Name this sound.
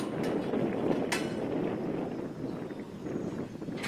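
horse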